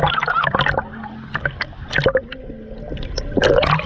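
Water splashing and bubbling around a camera dipped in and out of the water, with irregular sharp pops and gurgles. It swells louder a little before the end.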